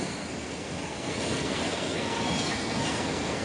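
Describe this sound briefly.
Autorack freight cars rolling past at speed: a loud, steady rumble of steel wheels on rail, with a faint high wheel squeal now and then.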